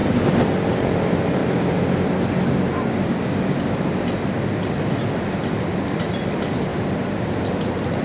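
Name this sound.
engine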